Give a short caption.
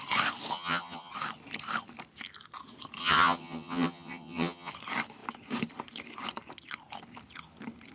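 Close-miked crunching and chewing of a meringue cookie with a pretzel pressed onto it, dense crisp crackles throughout.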